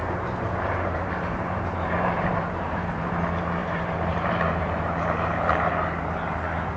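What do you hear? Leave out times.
A steady low mechanical hum, like an engine running at a distance, under a wash of outdoor noise that swells and fades a little.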